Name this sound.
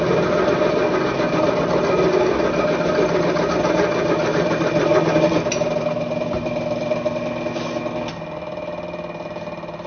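milling machine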